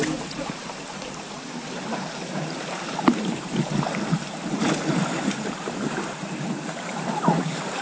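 Inflatable PVC boat being pulled over a shallow rocky riffle, its rubber hull squeaking and scraping on the stones a few times, with water rippling over the shallows.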